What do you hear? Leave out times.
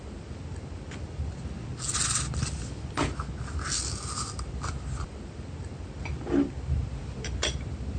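Handling of plastic and ceramic add-in containers: sharp clicks and taps as they are opened and set down.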